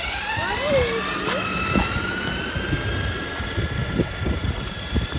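Electric motor whine of a red RC monster truck, its pitch climbing gradually as the truck speeds away across the asphalt, over a low rumbling hiss of tyres and wind.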